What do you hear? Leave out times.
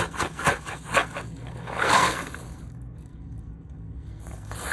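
Wash water and brass 9mm casings with stainless tumbling media pouring out of a rotary tumbler drum into a wire-mesh strainer over a bucket: a steady splashing pour.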